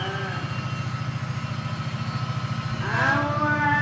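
EMD 8-710G two-stroke diesel engine of a GT38ACe locomotive working at full notch, a steady low throbbing pulse. About three seconds in, a higher wavering tone rises and holds over it.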